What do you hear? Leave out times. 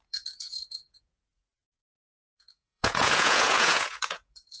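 Small plastic beads rattling as a metal spoon scoops them from a plastic tub and tips them into a small glass cup, with bright clinks of beads against the glass. About seven scoops come one after another.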